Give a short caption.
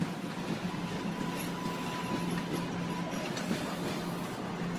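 MBTA Green Line light-rail train rolling past, its wheels clacking sharply over rail joints about half a dozen times.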